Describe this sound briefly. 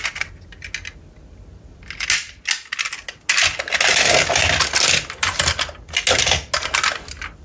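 Fingernails and fingers handling small diecast metal model cars: a scattered run of sharp clicks and taps.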